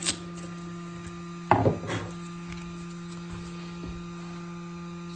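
Cut plastic parts being pried free of a chopping-board sheet with a hand tool: a click, then a sharp snap and knock about one and a half seconds in. Under it runs a steady low electrical hum.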